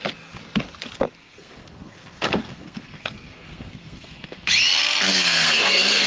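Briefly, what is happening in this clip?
A saw cutting through the boat's rotten wooden deck in loud spells.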